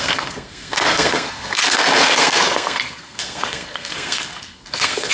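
Plastic and cardboard grocery packaging rustling and crinkling as it is handled, in several separate bursts.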